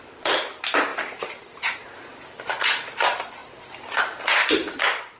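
About a dozen sharp plastic clacks at irregular intervals: spring-loaded toy foam-dart blasters firing and the darts striking the plastic targets of a shooting tower.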